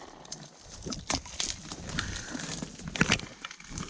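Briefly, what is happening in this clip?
Dry reed stalks rustling and crackling as someone pushes through a dense reed bed on foot.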